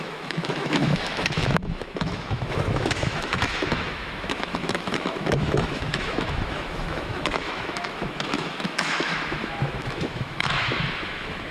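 Inline hockey play: a steady low rumble of skating on the rink with many quick clacks and thuds of sticks and puck throughout.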